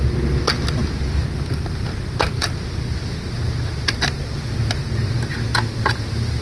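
Irregular sharp clicks and knocks as a split bamboo hive log is handled and worked with a knife blade, over a steady low rumble.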